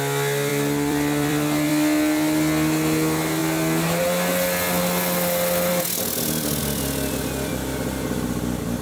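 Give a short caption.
Turbocharged 13B two-rotor rotary engine of a Toyota Starlet running on a hub dyno.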